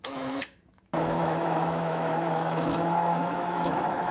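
Electric blender run in a short pulse, then switched on and running steadily from about a second in.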